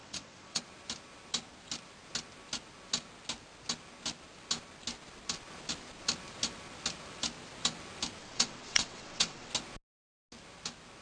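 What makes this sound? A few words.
clock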